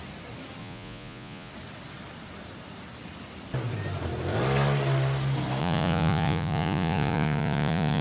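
A steady rush of floodwater. About three and a half seconds in, a motorcycle engine comes in loud and is revved, its pitch stepping up and down as the bike pushes through deep floodwater.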